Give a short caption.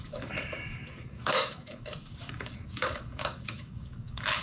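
Light handling clicks and rustles as paper base gaskets are laid down over the cylinder studs of a two-stroke engine.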